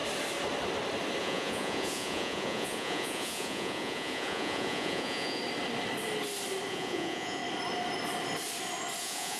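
Stockholm metro train pulling into the station and slowing to a stop alongside the platform. A steady high squeal runs throughout, a tone falls in pitch about two-thirds of the way through, and short bursts of hiss come and go.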